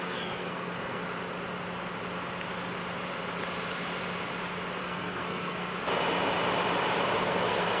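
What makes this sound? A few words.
fire truck engine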